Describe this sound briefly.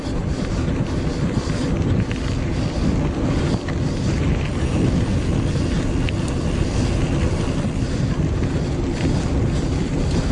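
Wind buffeting the microphone of a handlebar-mounted action camera, with mountain bike tyres rolling over a dusty dirt track: a steady, loud rumble with scattered faint ticks.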